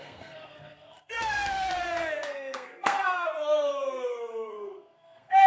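A man's voice letting out long, drawn-out wordless cries, each sliding down in pitch: the first about a second in, a second right after it, and a third starting near the end.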